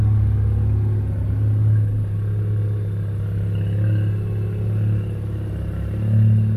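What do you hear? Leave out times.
Ford Fiesta ST engine running with a steady low exhaust note through a sports cat exhaust.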